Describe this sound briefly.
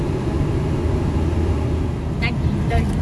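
Steady low rumble of a car driving, heard inside the cabin: engine and road noise.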